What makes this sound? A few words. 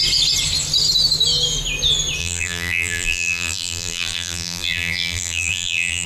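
birds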